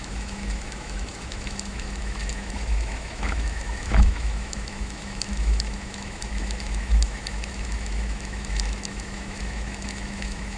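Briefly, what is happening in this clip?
Underwater ambience picked up through a camera housing.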